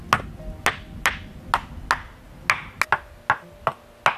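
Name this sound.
stones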